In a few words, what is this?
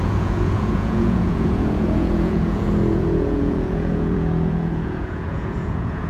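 road traffic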